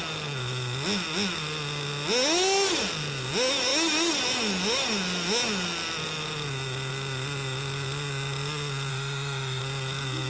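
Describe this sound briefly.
HSP nitro RC car's small two-stroke glow engine with an aluminium tuned pipe, heard from the car itself. It alternates between a steady low running note and short revs that rise and fall back.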